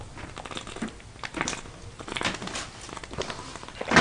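A protein shake being made in a plastic shaker bottle: scattered rustles and light clicks as powder is scooped in and the bottle is handled. A single louder gulp comes near the end as the shake is drunk.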